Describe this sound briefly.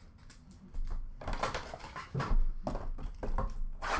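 Cardboard hockey-card blaster boxes being opened by hand and the card packs pulled out and set down: a busy run of irregular clicks, rustles and taps, with two short lulls.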